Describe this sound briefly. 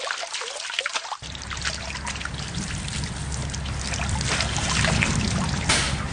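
Water trickling and splashing in a lake's shallows after a brief silence.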